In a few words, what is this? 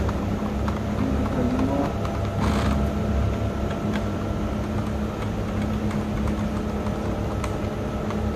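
computer keyboard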